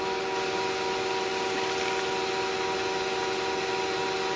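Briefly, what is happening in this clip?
Steady background hum made of several fixed tones under an even hiss.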